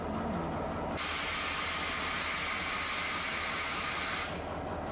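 Compressed air hissing loudly from an MRS SD38 diesel locomotive's air brake system, switching on about a second in and cutting off sharply about three seconds later, over the locomotive's steady low diesel hum.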